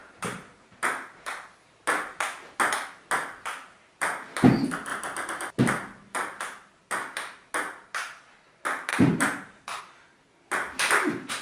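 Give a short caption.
Table tennis rally.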